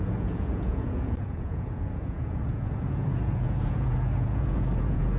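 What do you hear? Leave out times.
Steady low rumble and rushing noise of the Whoosh KCIC400AF high-speed electric train running at speed.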